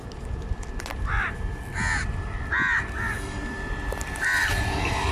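Crows cawing: about five short, separate caws spread over a few seconds, over a faint low rumble.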